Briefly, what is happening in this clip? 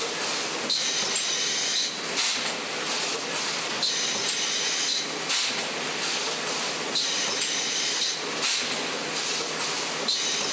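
Industrial machine running in a repeating cycle.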